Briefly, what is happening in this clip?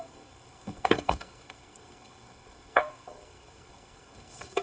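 Glass jars and a glass cloche clinking faintly now and then as they are handled over a plastic bin, about six light knocks spread out, one early on ringing briefly.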